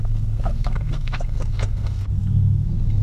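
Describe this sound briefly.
Close-up chewing of takeout chicken and fried rice: steady irregular wet mouth clicks and smacks. A low steady rumble runs underneath.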